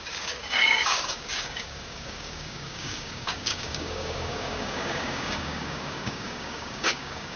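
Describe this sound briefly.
Metal shovel and trowel scraping and clinking through cement mortar on concrete, in several rough scrapes with scattered sharp clicks.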